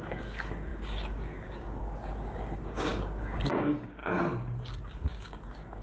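Chewing and eating sounds from people eating kacchi biryani, with faint small clicks of mouth and food. About three and a half seconds in, a person makes a short, louder voiced sound.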